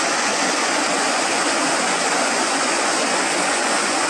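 Steady rushing of a small stream, an even, unbroken wash of water noise.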